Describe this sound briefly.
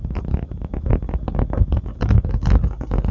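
Vehicle rolling slowly over a rough, dug-up road surface: a low rumble with constant irregular knocks and rattles as it jolts over the broken ground.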